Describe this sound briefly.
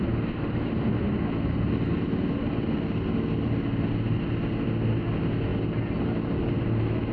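Jet boat's engine running steadily at speed, with a constant rush of wind and water over the hull.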